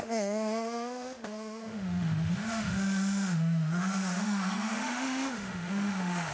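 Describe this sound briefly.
S2000 rally cars' naturally aspirated 2.0-litre four-cylinder engines at high revs on a stage, one car after another. The pitch climbs and drops again and again as the drivers shift gears and lift.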